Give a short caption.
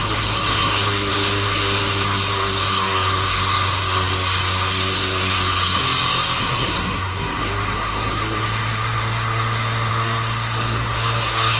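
Bench grinder with a wire wheel running, cleaning carbon off an engine valve. The motor's steady hum runs under a rasping hiss that comes and goes as the wire wheel works the metal.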